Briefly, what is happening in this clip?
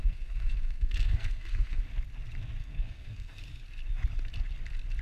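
Mountain bike riding fast down a dirt forest trail: a steady low rumble of wind buffeting the microphone and tyres on the dirt, with scattered knocks and rattles as the bike goes over bumps.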